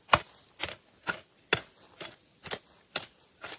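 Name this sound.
hoe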